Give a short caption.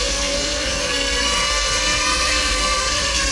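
Small quadcopter's propellers and electric motors whirring as it hovers and flies low, the steady whine wavering slightly in pitch as the throttle changes.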